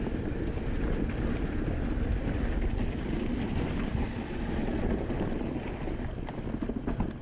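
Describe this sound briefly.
Mountain bike rolling over rocky gravel singletrack: steady wind rush on the camera microphone over the noise of the tyres and bike, with a few sharp knocks from rocks and the bike rattling.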